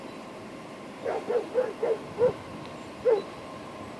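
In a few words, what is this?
dog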